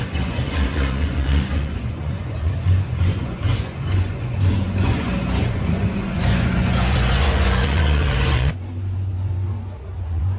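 Loud engine running, its noise building until it cuts off abruptly near the end, giving way to a quieter low engine hum.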